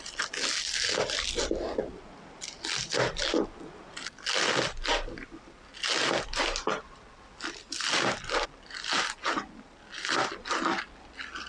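Chef's knife slicing through a bunch of spring onions and knocking on a plastic cutting board, crisp crunchy cuts in short quick runs that stop shortly before the end.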